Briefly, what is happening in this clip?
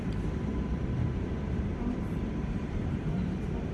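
Interior of an R142A New York subway car running on the rails: a steady low rumble of wheels and running gear.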